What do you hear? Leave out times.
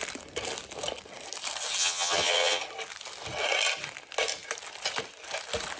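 Clear plastic wrapping crinkling and tearing as it is pulled off a small metal money box, an irregular rustle with many sharp crackles.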